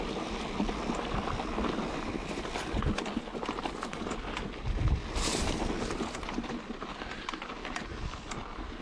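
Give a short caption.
Mountain bike descending a dirt trail.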